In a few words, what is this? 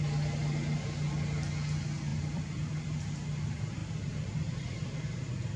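hum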